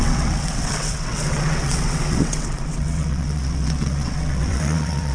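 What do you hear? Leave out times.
Engine of a lifted off-road 4x4 running at low revs as it crawls over a rough forest trail: a steady, low engine note.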